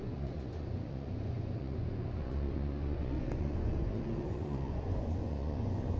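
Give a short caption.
Scania K230UB single-deck bus's five-cylinder diesel engine and drivetrain heard from inside the passenger cabin while driving: a steady low drone with a whine that rises and falls in pitch as the bus speeds up and slows.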